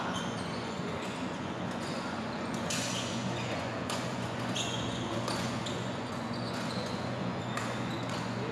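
Badminton rally: a string of sharp, irregular racket strikes on the shuttlecock, over a steady low hum.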